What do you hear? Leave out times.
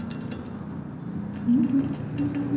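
Pet squirrel biting and scrabbling at a padded bar, giving a few sharp clicks early on and scattered faint ticks.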